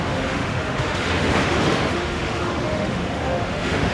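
Steady rushing noise of surf washing on the beach, mixed with wind on the microphone.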